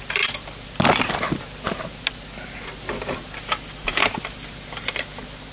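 Handling noise: scattered clicks and light knocks as the opened SWR meter's metal chassis, with its leads attached, is picked up and turned over on the bench. The loudest knock comes about a second in.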